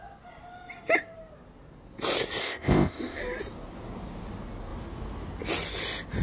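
A man crying: two loud, shaky sobbing breaths about three seconds apart, with quieter sniffling between. A rooster crows faintly about half a second in.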